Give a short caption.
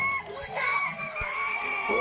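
Many voices of spectators and players shouting and yelling excitedly at once during a kabaddi raid, high and strained.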